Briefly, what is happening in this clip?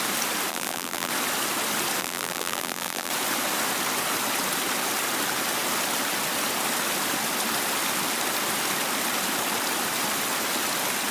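Shallow mountain stream running over rocks: a steady, even rush of water.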